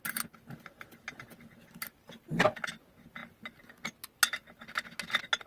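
Light, irregular metallic clicks and clinks of a socket and extension on the primary clutch's retention bolt as the bolt is turned out of the crankshaft.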